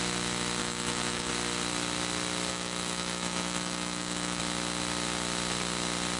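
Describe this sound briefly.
Steady low electrical hum with faint hiss, the background noise of an old film soundtrack.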